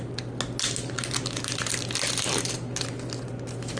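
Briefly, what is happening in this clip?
A foil Pokémon booster pack being torn open and handled.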